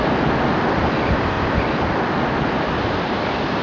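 Steady noise of wind and breaking surf, with wind buffeting the microphone in low thumps.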